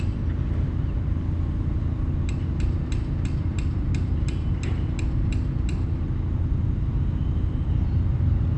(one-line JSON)
{"title": "Oliphant St, Poplar, London, UK - RHG #1", "date": "2018-01-11 15:10:00", "description": "Recorded with a pair of DPA 4060s and a Marantz PMD661.", "latitude": "51.51", "longitude": "-0.01", "altitude": "4", "timezone": "Europe/London"}